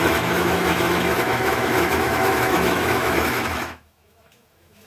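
Electric mixer grinder (mixie) running, grinding peanut chutney; the steady motor noise cuts off suddenly about three and a half seconds in.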